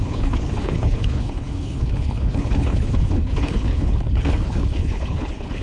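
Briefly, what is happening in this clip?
2018 Intense Carbine 29er mountain bike riding down a rocky trail: a steady low rumble of wind and tyres on the camera microphone, with frequent clicks and knocks as the bike rattles over rocks.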